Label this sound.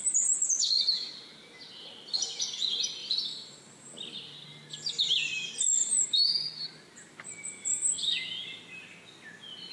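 bird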